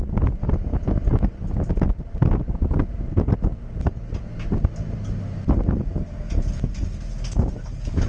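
Toyota Yaris D-4D diesel engine running, heard from inside the bare, stripped race-car cabin, with constant irregular rattling and knocking from the loose interior and roll cage over a steady low hum.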